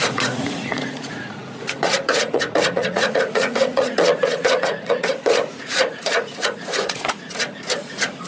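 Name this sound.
putty knife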